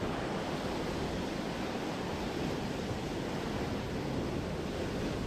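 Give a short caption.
Sea surf breaking and washing over shoreline rocks, with wind buffeting the microphone. The rush of water swells brighter several times as waves break.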